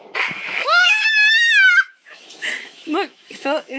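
A young child screaming, one high-pitched shriek that rises and is held for nearly two seconds. After a short pause come several shorter, lower cries or shouted sounds.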